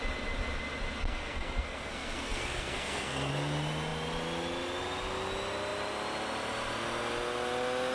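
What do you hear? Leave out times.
Porsche Macan Turbo's 3.6-litre twin-turbo V6 making a full-throttle pull on a chassis dyno, revs climbing steadily with a high whine rising alongside.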